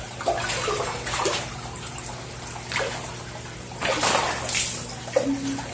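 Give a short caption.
Tambatinga fish feeding on pellets at the surface of a water tank, with irregular splashes and slurps.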